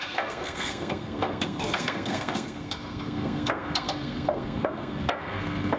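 Irregular sharp metal taps and clinks as a hand tool works the bolts at a wing panel's attachment fitting on a steel fixture stand, over a steady low hum.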